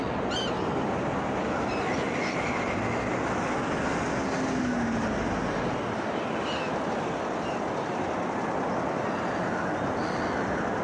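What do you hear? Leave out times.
Black-headed gulls giving three short, sharp cries that fall in pitch, over a steady hum of city noise.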